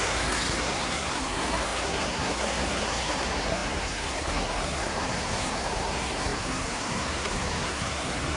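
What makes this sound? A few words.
stream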